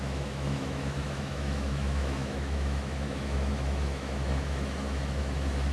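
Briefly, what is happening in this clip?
Rotec R2800 seven-cylinder radial engine running steadily on a test stand, its propeller turning, during a warm-up run.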